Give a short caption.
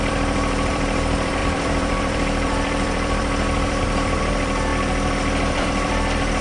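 Small John Deere tractor-loader-backhoe's engine running steadily while its hydraulic stabilizer legs are lowered to brace the tractor for digging.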